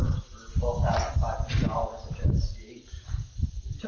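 Speech: a person talking in a meeting, the words not clear.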